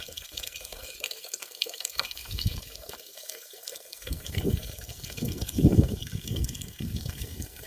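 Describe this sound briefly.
Water running from the tap of a metal storage tank into a metal pot during hand dish-washing, a steady splashing hiss.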